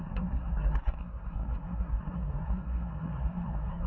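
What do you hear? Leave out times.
Mountain bike rolling downhill on a dirt and gravel trail, heard through an action camera.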